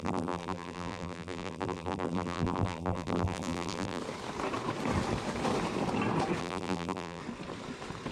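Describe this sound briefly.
Mountain bike riding down a rough singletrack trail: tyres rolling over dirt, roots and stones, with the bike rattling and knocking unevenly throughout.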